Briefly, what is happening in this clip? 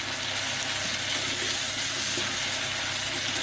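Food sizzling as it fries in a cooking pot and is stirred.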